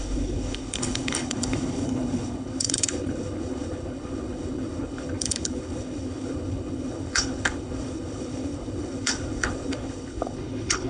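Ratchet wrench on an extension and spark plug socket, working a spark plug in an Ecotec engine's cylinder head. There are two short bursts of ratchet clicking, then a few single sharp clicks near the end, over a steady low hum.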